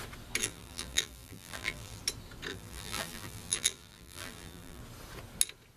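Sharp, irregular metallic clicks of a wrench working a tight 14 mm brake caliper mounting bolt loose on a Mazda Protege's front caliper, about a dozen clicks with a short lull near the end.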